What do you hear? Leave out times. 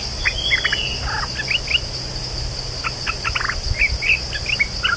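Stripe-throated bulbul calls: many short chirps.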